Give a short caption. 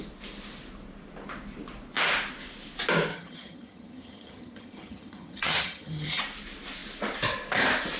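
Sharp clicks and knocks from a folding treadmill's handlebar and console as they are handled and adjusted.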